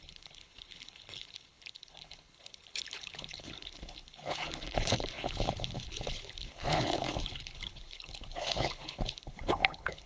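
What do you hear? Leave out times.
Underwater sound picked up by a camera in its waterproof housing on a speargun.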